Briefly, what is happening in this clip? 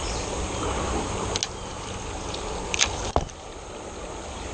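Steady rush of flowing creek water.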